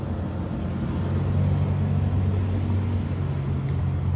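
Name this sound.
vehicle engine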